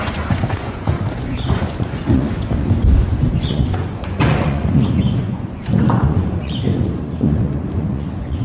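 Hoofbeats of a Westphalian mare cantering on sand footing around a show-jumping course, a repeated beat of low thuds, with one heavy thud a little under three seconds in.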